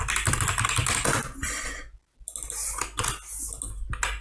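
Typing on a computer keyboard: a rapid run of keystrokes for about two seconds, a short pause, then more scattered keystrokes.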